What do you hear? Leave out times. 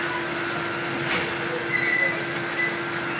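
Freshly serviced belt conveyor running: the drum pulley and belt turning steadily, giving a constant machine hum with one steady low tone and a few faint brief squeaks.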